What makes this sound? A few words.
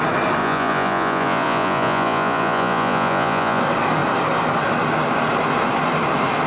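blowtorch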